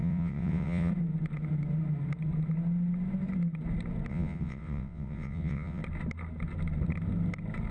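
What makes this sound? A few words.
car engine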